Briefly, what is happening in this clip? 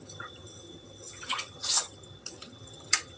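Hands squeezing and kneading wheat-flour dough under water in a steel bowl, washing the starch out of it.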